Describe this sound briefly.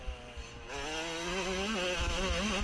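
Motocross bike engine heard from the rider's helmet, revving hard as it is ridden round a dirt track: the engine note climbs and drops again and again as the throttle is opened and shut through corners, with a few short breaks in the note.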